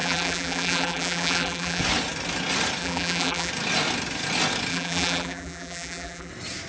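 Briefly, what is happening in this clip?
A 1938-model sawmill cutting a log into boards, the saw running through the wood with a steady rhythmic stroke.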